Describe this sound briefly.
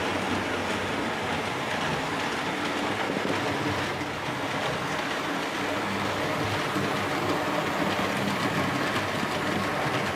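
Model freight train hauled by a Bm 4/4 diesel locomotive running over the layout's track.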